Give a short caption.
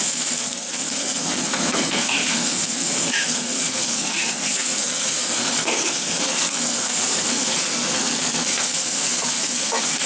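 Egg frying in hot oil in a wok: a steady sizzle, with the spatula scraping and ticking against the wok as the egg is stirred and broken up.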